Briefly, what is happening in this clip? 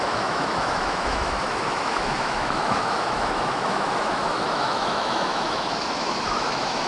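Mountain creek rushing over a rocky bed, a steady even rush of water.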